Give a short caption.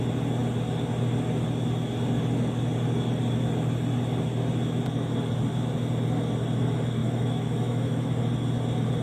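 A steady low hum with a faint even hiss, unchanging throughout, with no distinct events.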